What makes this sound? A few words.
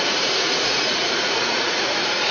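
RC loader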